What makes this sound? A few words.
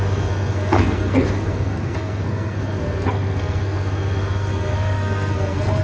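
excavator engine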